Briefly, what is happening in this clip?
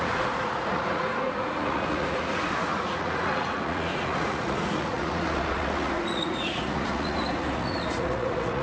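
Steady city street traffic noise from cars driving past on the road.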